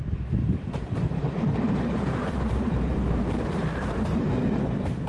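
Class 101 diesel multiple unit passing close by: a steady rumble from its diesel engines and wheels that swells to its loudest about three to four seconds in, with a few sharp clicks of wheels over rail joints.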